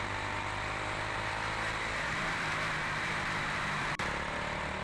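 Honda RS125 FI's single-cylinder 125 cc engine running steadily while riding, under a heavy rush of wind on the microphone. A brief click about four seconds in.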